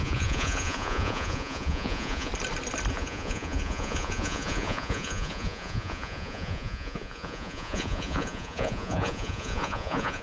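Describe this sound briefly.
Specialized Turbo Levo electric mountain bike riding down a rough trail: tyres rolling over dirt and rock, with the frame and chain rattling at every bump and a low rumble of wind on the microphone.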